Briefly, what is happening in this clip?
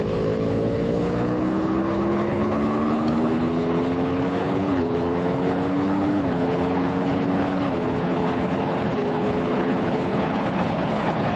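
Track motorcycle's engine at racing speed, heard onboard.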